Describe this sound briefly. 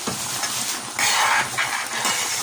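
A metal spoon stirring thick, simmering dal in a stainless steel pot.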